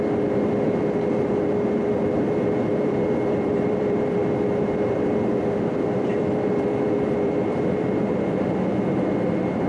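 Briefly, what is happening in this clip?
Airbus A318 cabin noise on approach: the steady roar of the jet engines and rushing air heard from a seat by the wing, with a constant hum and a fainter high whine running through it.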